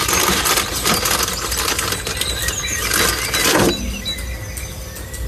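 Plastic food bag crinkling and rustling as it is torn open and handled, with one louder crackle about four seconds in, then quieter.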